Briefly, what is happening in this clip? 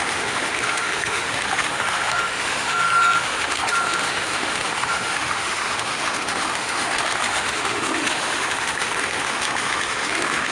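Steady outdoor background hiss.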